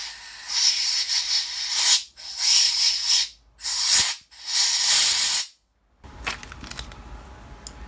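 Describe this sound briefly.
Compressed-air blow gun hissing in four blasts of varying length.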